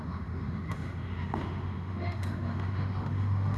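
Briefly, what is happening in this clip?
Cricket bat striking a ball for catching practice.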